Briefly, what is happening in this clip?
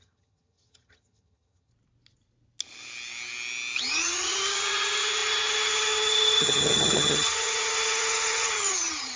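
Dremel 200 two-speed rotary tool with a cut-off wheel, run free in the air.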